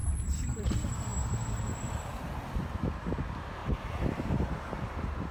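Car interior while driving: a steady low rumble of engine and road noise heard inside the cabin.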